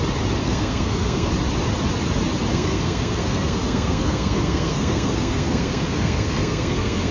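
Victoria Falls on the Zambezi River pouring over the rock edge close by: a loud, steady, unbroken rush of falling water.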